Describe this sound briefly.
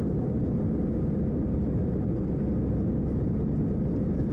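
Steady low cabin noise inside an Airbus A319 climbing out after takeoff: the jet engines and rushing airflow heard through the fuselage as one even, unbroken drone.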